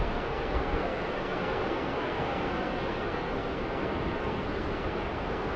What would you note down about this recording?
intense swoosh of ocean waves several dozen meters down the cliff.